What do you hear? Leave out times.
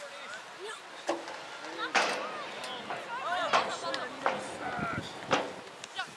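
Players and spectators shouting and calling out during rugby play, several voices in short calls, with a few sharp knocks or claps among them.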